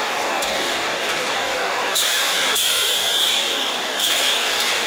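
A few sharp pelota ball impacts echoing in an indoor frontón over a loud, constant din. A steady high squeal sounds in the middle for about two seconds.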